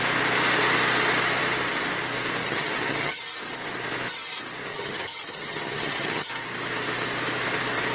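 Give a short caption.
Vintage cordwood buzz saw, its 30-inch circular blade belt-driven by an 8 hp Tecumseh engine, running steadily.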